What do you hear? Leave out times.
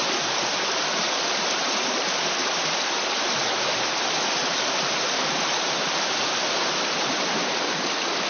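Shallow river running over gravel, a steady rushing of water.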